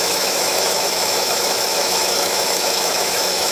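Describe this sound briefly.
Film projector running: a steady whir and hum that does not change at all.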